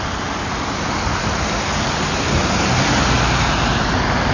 Soundscapes > Urban
City bus engine and passenger transport vehicle. Low-frequency diesel engine rumble with intermittent acceleration. Air-brake hiss during stopping, subtle vibrations from the chassis, tire noise rolling over asphalt. Occasional mechanical rattling and distant urban ambience such as traffic and wind. Recorded on iPhone 15 in Tampere. Recorded on iPhone 15 outdoors at a city bus stop on a busy urban street, close to the curb as the bus arrived, idled, and departed. Used for study project purposes.
vehicle, bus, transportation